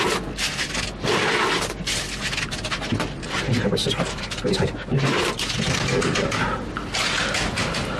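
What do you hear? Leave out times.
Gloved hands scraping and pushing coarse granular bonsai soil across a clay-walled slab, heaping it into a low mound: gritty rustling and scraping in irregular bursts.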